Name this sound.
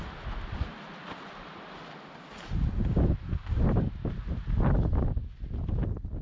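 wind noise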